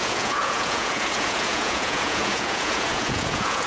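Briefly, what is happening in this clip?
Heavy rain pelting a flooded street, a steady dense hiss of drops hitting standing water.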